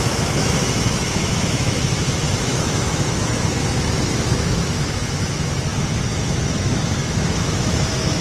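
Steady road-traffic noise from motor scooters and cars in slow, congested traffic, with a low engine hum underneath.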